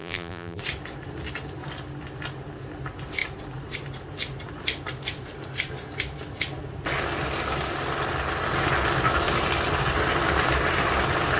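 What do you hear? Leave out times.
Kitchen scissors snipping through stewed vegetables and meat strips in a frying pan.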